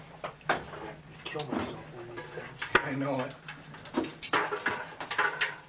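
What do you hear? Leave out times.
Scattered sharp clicks and clatter with indistinct, wordless voices over a steady low hum.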